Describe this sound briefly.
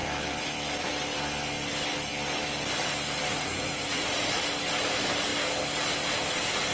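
TIG welding arc burning steadily with a dense, even buzz while filler rod is fed in by hand.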